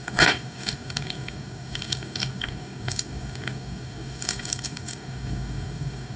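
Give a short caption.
Plastic piping bag crinkling as it is squeezed and moved, with scattered soft crackles and clicks from slime piped into a glass bowl.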